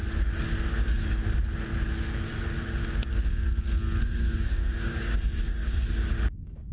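Snowmobile engine running at a steady speed while riding, with wind buffeting the microphone; the sound cuts off abruptly near the end.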